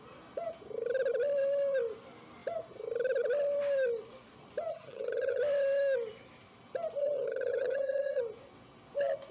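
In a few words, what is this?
dove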